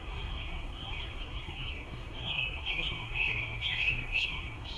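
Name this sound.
songbird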